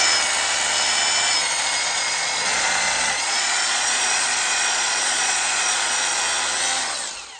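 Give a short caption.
SDS drill running steadily as it bores a hole into a wall along an existing pilot hole, which lets it go through easily.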